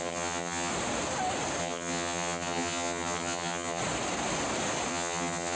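Whitewater rapids rushing over boulders, a loud steady roar of water.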